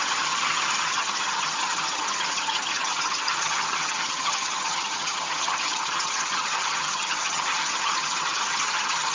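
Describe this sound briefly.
Kitchen faucet spray running steadily onto a standing parrot and into a stainless steel sink: an even, unbroken hiss of falling and splashing water.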